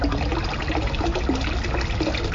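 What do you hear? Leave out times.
A thin stream of water trickling steadily from a pipe into a garden pond.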